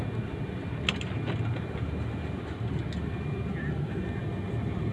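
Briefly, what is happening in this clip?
Airliner cabin noise while taxiing: a steady low rumble of the jet engines at taxi power and the wheels rolling over the taxiway, with faint voices in the cabin.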